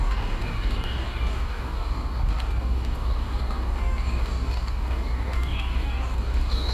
Stadtparkweg, Kiel, Deutschland - Light rain in the forest
Light rain falling on the leaves in the forest, singing birds, plane noise at the beginning, omnipresent traffic noise floor, cars crossing the expansion gaps of the two bridges about 1.5 km left and right to this position. Very low frequent rumble caused by a ship passing on the Kiel-Canal. Binaural recording with Tascam DR-100 MK III, Soundman OKM II Klassik microphone.
Kiel, Germany, 27 March